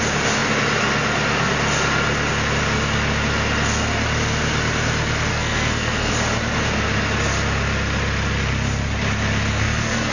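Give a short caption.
Forklift engine running steadily under load as it tows a fire ladder truck by a chain, its low hum shifting pitch in steps a few times.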